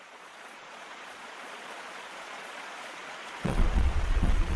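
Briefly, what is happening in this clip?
Rain fading in.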